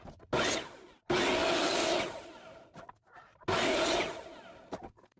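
Ryobi compound miter saw run in three short bursts, each starting suddenly and then spinning down. The longest, about a second in, holds for about a second as the blade cuts a thin wooden strip.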